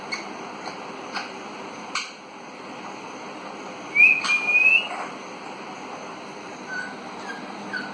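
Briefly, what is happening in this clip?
Young Alexandrine parakeet whistling.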